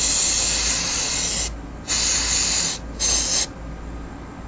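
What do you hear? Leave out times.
Aerosol can of CRC Mass Air Flow Sensor Cleaner spraying in three hissing bursts.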